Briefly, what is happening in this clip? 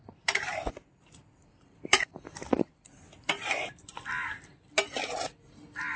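Metal spatula scraping a metal pan and clinking against a stainless steel bowl as soya chunk curry is spooned out. The scrapes and clinks come irregularly, a dozen or so in all.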